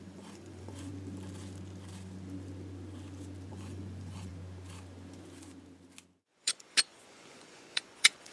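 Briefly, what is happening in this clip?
Flint and steel.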